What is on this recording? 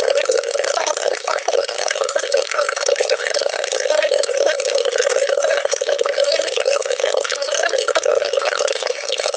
Soundscapes > Nature
Deep Base Marble Stream Small
water, trickle, river, waterstream, stream, drops